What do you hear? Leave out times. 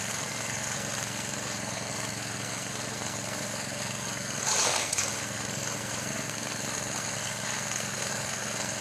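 Small gasoline engine running a forage chopper steadily, with six short loud shredding surges as bundles of green fodder stalks are fed in and cut.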